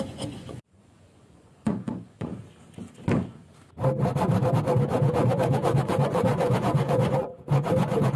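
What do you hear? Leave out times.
Hand saw cutting a wooden beam in fast back-and-forth strokes. The strokes come in runs broken by short pauses.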